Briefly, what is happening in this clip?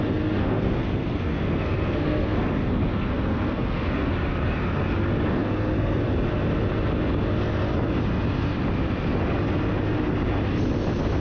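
Motorcycle engine running under way, its pitch shifting a few times, with wind rushing over the microphone.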